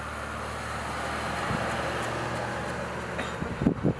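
Jeep Gladiator Mojave pickup driving past at road speed: engine and tyre noise swell to a peak about two seconds in, then fall away. Near the end come irregular low thumps.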